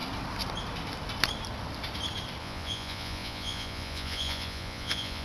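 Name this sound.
chirp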